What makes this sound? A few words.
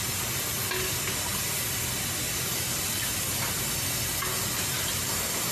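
ladle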